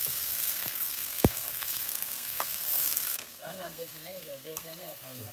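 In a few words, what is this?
frying meat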